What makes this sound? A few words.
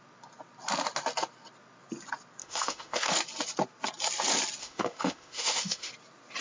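plastic wrap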